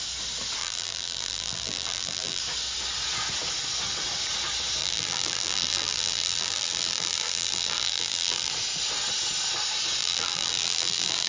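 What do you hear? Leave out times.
Norfolk and Western No. 475, a 4-8-0 steam locomotive, running tender-first toward and past, its steam hiss growing steadily louder as it nears.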